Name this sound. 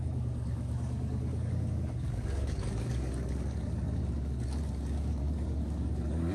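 car engine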